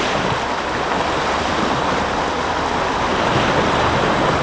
AKG C414-XLS Blumlein 1.4m array height
Croatia, July 2012